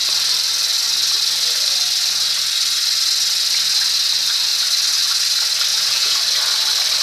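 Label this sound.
faucet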